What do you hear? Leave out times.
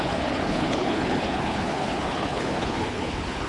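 Pacific Ocean surf breaking and washing up a sandy beach in a steady rush that swells gently now and then.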